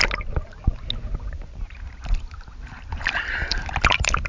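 Lake water splashing and sloshing around a camera held at the surface by a swimmer, the microphone dipping in and out of the water. The loudest splashes come just after the start and again about three to four seconds in.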